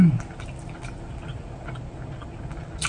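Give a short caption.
A person chewing a mouthful of crispy fried chicken up close, with faint wet mouth clicks and small crunches scattered throughout.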